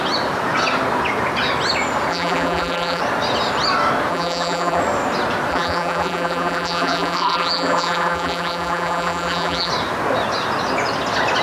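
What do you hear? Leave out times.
Dawn chorus: many small birds chirping, with short, often downward-sweeping calls overlapping throughout, over a steady low hiss.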